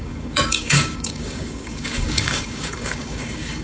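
Close-up eating sounds: three quick, sharp mouth or utensil clicks about half a second in, then faint, soft chewing.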